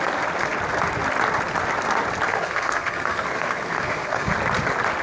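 Large crowd of spectators applauding steadily, many separate hand claps overlapping without a break.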